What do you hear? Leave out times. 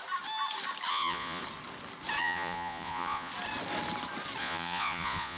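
A flock of common cranes calling, many trumpeting calls repeated and overlapping. Under them.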